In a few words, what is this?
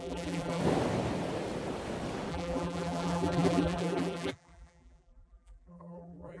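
rushing noise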